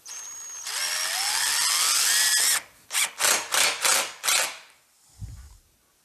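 Cordless drill driving a screw through corrugated metal roofing: a whine that climbs in pitch for about two seconds, then five short trigger bursts, followed by a dull thump.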